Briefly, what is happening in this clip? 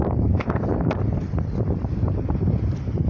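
Strong wind buffeting the phone's microphone, a loud, uneven rumble with gusts, over water around a small boat.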